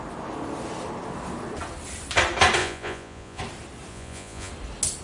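Soft rustling with a few light knocks and clicks from a person moving and handling her hair, the busiest stretch about halfway through, and one sharp click about four and a half seconds in.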